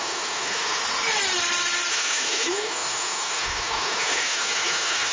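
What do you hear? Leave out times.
Dremel rotary tool with a small grinding bit grinding the hardened steel of an old Colt Single Action Army revolver's hammer.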